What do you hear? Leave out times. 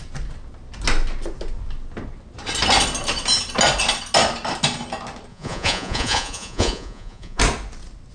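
Dishes and cutlery clattering and knocking as a dishwasher is loaded, with the racks rattling.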